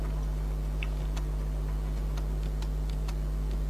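Room tone through a lecture microphone: a steady low electrical hum with faint, irregular small clicks scattered through it.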